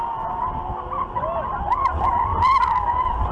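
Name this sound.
screaming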